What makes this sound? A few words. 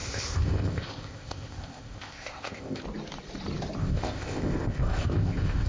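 wind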